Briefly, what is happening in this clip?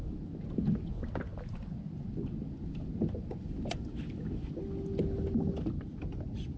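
Water lapping and slapping against a Hobie Outback kayak's hull.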